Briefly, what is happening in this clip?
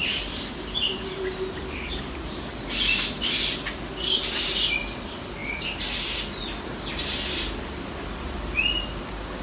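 Outdoor ambience: a steady, high-pitched insect drone, with birds chirping briefly many times over it.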